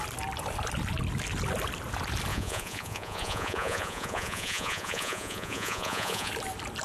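Hands digging and scooping in shallow muddy water, with irregular splashing and sloshing of water and wet mud.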